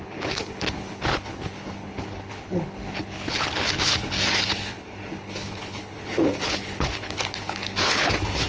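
A person biting into and chewing a piece of chocolate-coated alfajor, close to the microphone: soft mouth and chewing noises with scattered small clicks and rustles.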